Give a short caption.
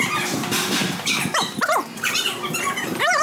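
Children's high-pitched, wordless squeals and yelps, short arching calls over and over, with the slap of their sandals on a tiled floor.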